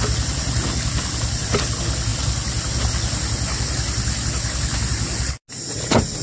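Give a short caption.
Long bamboo dibble sticks knocking into dry, burned ground as holes are poked for rice seed, a scattered run of short knocks with the crunch of charred debris. Underneath is a steady high insect drone and a low rumble.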